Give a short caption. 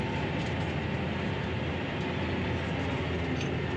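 Claas Arion 650 tractor's six-cylinder diesel running steadily under load while compacting silage, heard from inside the cab, with occasional faint clicks and rattles.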